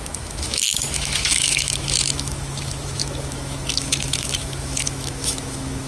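A small sunfish splashing as it is lifted from the creek surface, a short sharp burst about half a second in, followed by light clicks and rustles as it is grabbed by hand. A steady low hum starts just after the splash.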